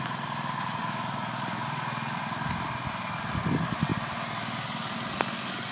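A small engine running steadily with a low, even hum, joined by a few light knocks about three seconds in.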